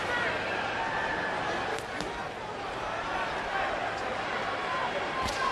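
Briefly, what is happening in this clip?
Boxing arena crowd: a steady din of many voices calling out.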